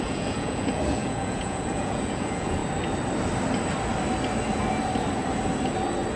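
An Edinburgh tram, a CAF Urbos 3 low-floor electric tram, running past close by: a steady sound of steel wheels rolling on the rails, with a faint steady whine in the middle of the pass.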